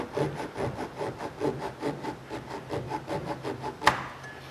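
Thin flush-trim pull saw held flat on the wood, sawing off a glued-in wooden bung flush with the surface in short rasping strokes, about three or four a second. A single sharp click a little after four seconds in, then the strokes stop.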